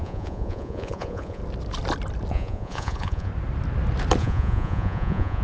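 Water sloshing and splashing at the side of a kayak as a largemouth bass is released, with scattered clicks and knocks from handling the fishing gear. The sharpest click comes about four seconds in, over a steady low rumble.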